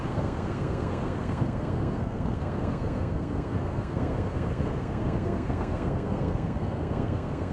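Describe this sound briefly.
A car driving steadily at road speed: a constant rush of tyre and wind noise that holds the same level throughout.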